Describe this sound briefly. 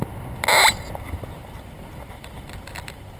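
Handling noise from a small camera being moved and set down on sand.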